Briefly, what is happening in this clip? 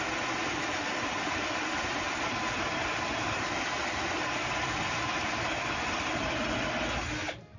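Tramontina 10.8 V cordless drill-driver running steadily under load as a 16 mm spade bit bores into a rough wooden rafter.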